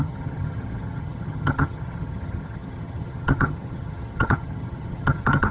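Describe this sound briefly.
Computer mouse buttons clicking about a dozen times at uneven intervals, each click a quick double tick.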